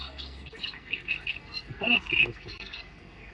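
Birds chirping repeatedly in quick short notes, with one louder call about two seconds in.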